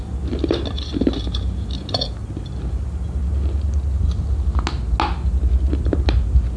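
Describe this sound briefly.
A person chewing something brittle close to the microphone.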